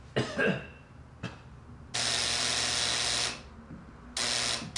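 Wall intercom door buzzer sounding in steady buzzes: one long buzz of over a second, then a shorter one, with a third starting right at the end. A visitor is ringing to be let in.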